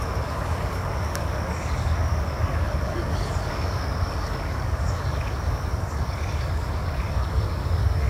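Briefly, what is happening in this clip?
Outdoor ambience: a low wind rumble on the microphone, with a faint steady high-pitched insect drone and a few short chirps or clicks scattered through it.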